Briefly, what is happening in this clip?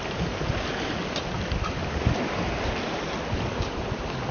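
Water rushing and splashing along the hull of a sailboat moving under sail, with wind buffeting the microphone and a few faint ticks scattered through.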